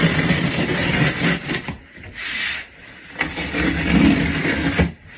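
Large cardboard shipping box being worked open and shifted: cardboard scraping and rubbing in several stretches, with brief pauses between them.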